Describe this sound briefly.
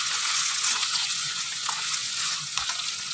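Ground green chili sambal sizzling in oil in a nonstick wok over low heat, with a steady high hiss. A silicone spatula stirs it, giving a few soft scrapes and knocks against the pan.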